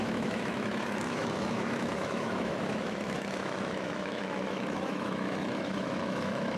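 Mini stock pickup race trucks running hard around a short oval, their engines making a loud, steady hum.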